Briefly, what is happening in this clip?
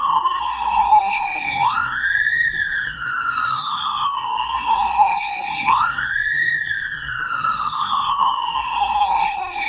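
Police siren on a slow wail.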